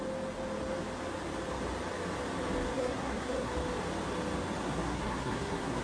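A steady low mechanical hum under an even background noise, with a faint thin tone that comes and goes.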